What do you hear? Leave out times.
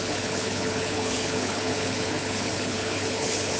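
Coffee roaster's cooling tray running.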